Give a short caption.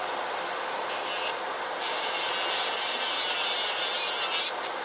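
Makartt nail dust collector's fan running steadily while an electric nail drill grinds acrylic off a fingernail.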